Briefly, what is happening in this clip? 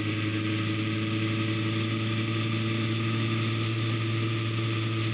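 Vehicle engine running steadily at cruising speed, heard through an onboard camera with wind and road hiss.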